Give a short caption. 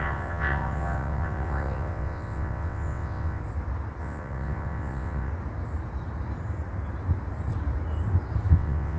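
Steady outdoor background rumble and hiss picked up by a phone microphone, with uneven low buffeting like wind on the mic.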